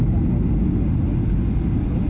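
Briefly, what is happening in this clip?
Airliner cabin noise on final approach to landing.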